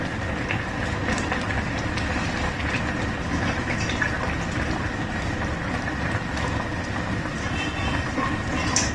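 Braised grass carp stew simmering in a wok over a gas flame: a steady rumbling hiss, with a few faint light ticks as the noodles go in.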